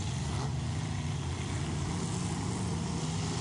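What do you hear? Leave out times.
Engines of several derby trucks running loudly and revving up and down again and again, overlapping, with a few sharp bangs from collisions.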